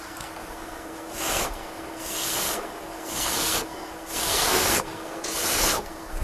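Four short puffs of breath blown onto a freshly soldered iPhone X logic board to cool it down, each a hiss of air about half a second long, over a steady low hum.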